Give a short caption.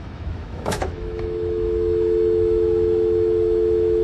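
A telephone line picked up with a click.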